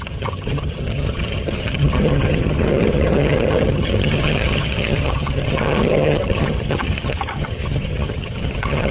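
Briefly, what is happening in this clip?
Mountain board air tyres rolling over a gravel and dirt road, a steady rumble with scattered crunches and knocks from the stones, swelling louder a few times as the board picks up speed or the stick pushes against the ground.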